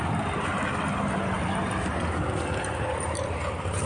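Steady outdoor background noise with a low rumble and a few faint ticks.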